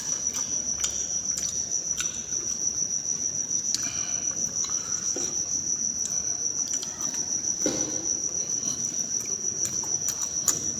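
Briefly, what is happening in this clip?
Crickets trilling in one steady, unbroken high-pitched note.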